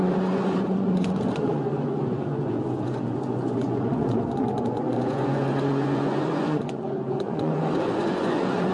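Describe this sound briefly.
Opel Astra H OPC's turbocharged 2.0-litre four-cylinder engine under hard acceleration, heard from the cabin, its pitch rising through the revs and dropping again at each gear change or lift.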